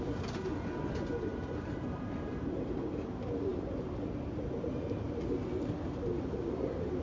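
Domestic pigeons cooing continuously.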